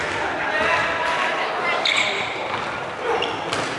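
Dodgeballs thudding on the wooden court floor and off players a couple of times, over a steady din of players' voices calling out, echoing in a large sports hall.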